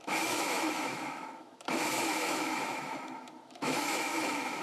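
Electric kitchen mixer grinder with a steel jar, run loudly in pulses of about two seconds with brief stops in between, grinding cut dragon fruit into pulp.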